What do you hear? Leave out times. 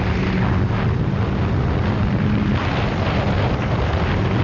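Kawasaki ZX-14R inline-four engine running at a steady cruise under heavy wind rush.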